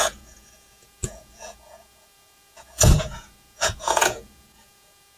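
Scraper prying resin prints off a 3D printer's build plate: short scrapes and clicks, with a loud knock about three seconds in.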